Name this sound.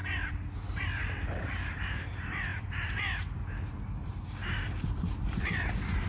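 crow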